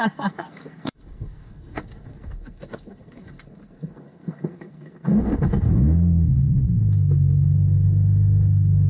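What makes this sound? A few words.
car engine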